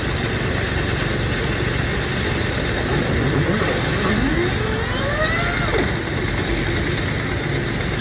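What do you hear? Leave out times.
Dryer vent cleaning equipment running in an exterior dryer vent: a steady rushing machine noise with a low hum, and a whine that rises and falls in pitch as lint blows out of the vent.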